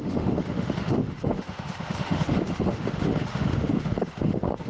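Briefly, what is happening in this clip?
Wolseley air-cooled single-cylinder stationary engine running, with a busy, uneven beat, and wind buffeting the microphone.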